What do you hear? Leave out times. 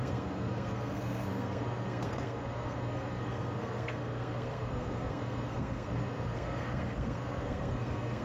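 Steady drone of rooftop ventilation equipment running.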